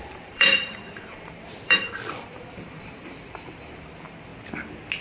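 Metal spoon clinking against a glass plate: two sharp ringing clinks about a second apart, the first louder, then a couple of light taps near the end.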